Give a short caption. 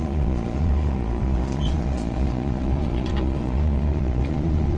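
MTR M-Train electric metro car pulling out of a station and gathering speed: traction motors humming in several steady tones and the wheels running on the rails, growing gradually louder as the train accelerates into the tunnel.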